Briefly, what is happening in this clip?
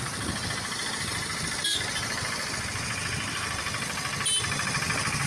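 Motorcycle running, heard from the pillion seat on the move, with a steady low rumble and road noise under a man's talking.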